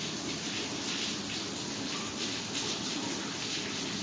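Drops of rainwater falling steadily into a puddle: a continuous splashing hiss.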